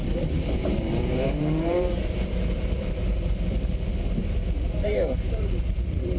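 Car engine and road noise heard from inside the cabin as a steady low rumble while the car rolls slowly on wet pavement after the run, with a brief rising tone about one and a half seconds in.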